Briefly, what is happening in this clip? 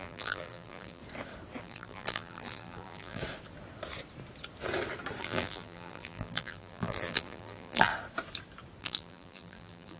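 A person eating buff (buffalo) dry meat curry and rice.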